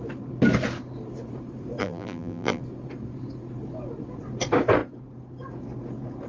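Kitchen handling sounds while filling khinkali: a short plastic clatter from the container lid about half a second in, a few light clicks, then two sharp taps of a spoon against the bowl about four and a half seconds in. A low steady hum runs underneath.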